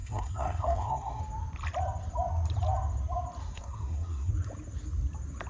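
A series of short animal calls, several in a row in the first half, over a low steady rumble.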